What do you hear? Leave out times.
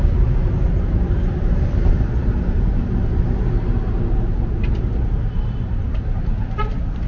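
Steady low rumble of vehicle traffic.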